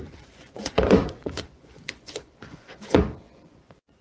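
Salt playdough being kneaded by hand in a bowl: a series of irregular thumps and knocks as the dough is pressed and pushed against the bowl, the loudest about a second in and just after three seconds in.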